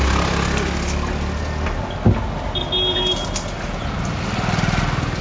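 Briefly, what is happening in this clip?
Street traffic ambience.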